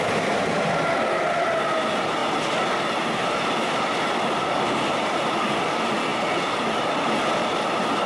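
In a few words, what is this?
freight train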